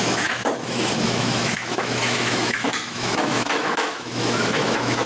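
Several light knocks and handling sounds from the plastic back cover of a large LCD TV being shifted and pressed on a table, over a steady hiss and low hum.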